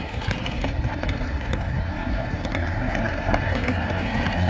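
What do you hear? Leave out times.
Car engine and road noise while driving.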